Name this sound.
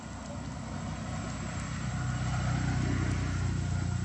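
vehicle engine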